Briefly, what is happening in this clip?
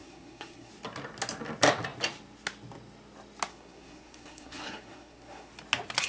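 Microwave oven humming with a foil bag inside arcing: irregular crackles and sharp snaps.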